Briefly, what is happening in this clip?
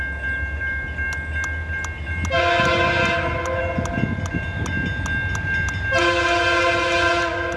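Grade-crossing warning bell ringing with rapid, even dings, while the approaching diesel locomotive's air horn sounds a series of long and short blasts for the crossing.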